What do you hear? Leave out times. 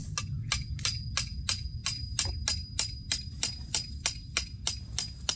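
Hammer striking the top of a thin metal fence stake, driving it into the ground to hold up an animal net.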